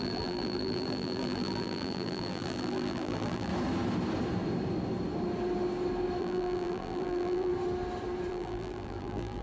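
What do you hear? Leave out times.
Flåm Railway electric passenger train running past on the rails.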